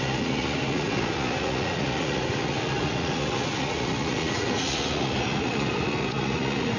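High-speed heater-cooler mixer for plastic compounding, running steadily: a constant machine hum with a hiss over it.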